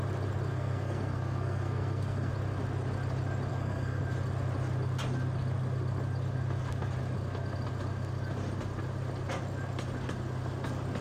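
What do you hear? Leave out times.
Miniature zoo train running steadily along its track with riders aboard: a low engine drone over rolling wheel and rail noise.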